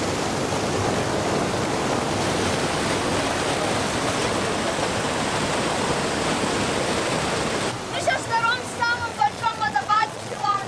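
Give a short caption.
Steady rush of a small waterfall cascading over rock into a pool.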